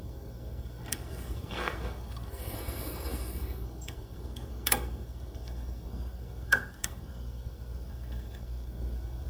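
Lock picking in a Medeco lock cylinder: small metallic clicks and faint scraping of a pick and tension wrench working the pins, with two sharper clicks about five and seven seconds in, over a low steady hum.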